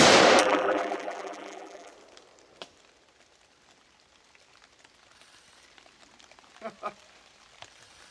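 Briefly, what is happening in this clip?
AK-47 rifle in 7.62×39 firing.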